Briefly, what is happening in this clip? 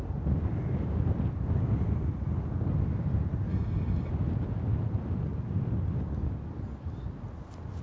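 Wind buffeting the microphone as a steady low rumble.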